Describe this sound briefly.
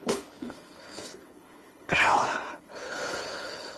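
A man's sharp, breathy gasps from the burn of Carolina Reaper chili wings.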